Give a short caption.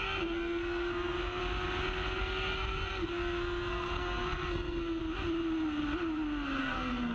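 Honda Hornet motorcycle engine in a Formula Predator's single-seater, heard onboard at racing speed over wind noise.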